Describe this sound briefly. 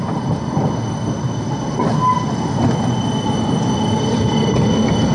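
A 56 m CAF Urbos low-floor tram passes close by. Its wheels rumble along the rails with scattered clacks over the track joints, and a thin steady high squeal sounds throughout.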